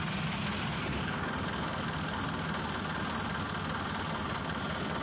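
Jeepney's diesel engine running steadily, heard from inside the passenger cabin.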